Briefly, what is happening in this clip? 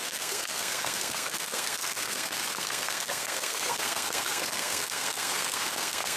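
Rain falling.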